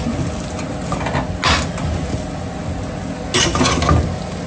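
A spoon stirring and scraping through cooked rice in a stainless steel pot, with one sharp clank against the pot about one and a half seconds in and a few softer scrapes near the end. The pilau rice is cooked and being turned over.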